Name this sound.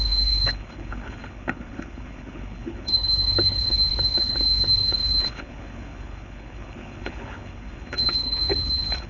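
multimeter beep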